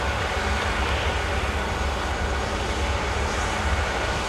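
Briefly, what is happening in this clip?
Claas Lexion 8700 combine harvester running steadily under load while cutting rice: a constant low rumble with a faint high whine above it.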